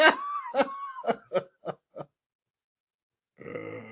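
A man laughing: a run of about six short bursts that come closer together and fade out about two seconds in, then a faint start of more laughter near the end.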